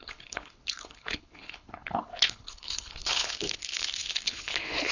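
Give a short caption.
Close-miked eating.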